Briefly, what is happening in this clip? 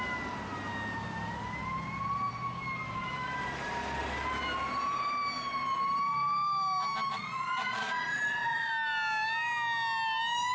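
Fire apparatus sirens wailing as Sutphen Monarch fire engines pass, several sirens rising and falling out of step.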